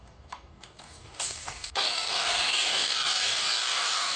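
A few light handling clicks, then about two seconds in an electric cutter machine with a diamond blade is switched on. Its motor whines up to speed and runs loud and steady, cutting a WPC panel strip.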